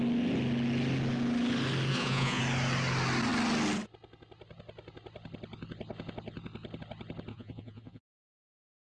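Helicopter sound: a loud, steady engine hum with rushing noise that cuts off suddenly about three and a half seconds in. A quieter rotor chop follows, pulsing several times a second, and it stops abruptly a second before the end.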